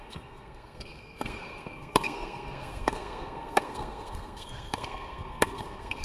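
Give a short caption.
Tennis rally on an indoor hard court.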